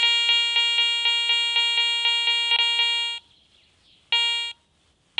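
Garrett ACE 400i metal detector with a Cors Cannon search coil giving its target tone for a small silver coin, a pulsing beep about three times a second. It sounds in a long run, then a short burst about four seconds in, and starts again near the end, as the coin is at the edge of the detection range.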